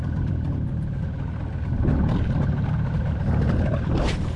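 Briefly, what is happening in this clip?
Steady low rumble of wind and water around a small open fishing boat at sea.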